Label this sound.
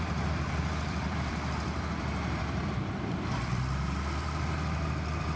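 diesel engine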